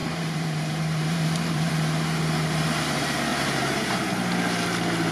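Toyota Land Cruiser 70-series engine pulling steadily through mud at a constant pitch. It rises slightly about four seconds in, then eases off near the end.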